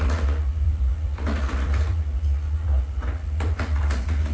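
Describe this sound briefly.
Small pottery tools scraping and clicking as they are worked against the pot and handled at the wheel: about half a dozen short, scratchy clicks over a steady low hum.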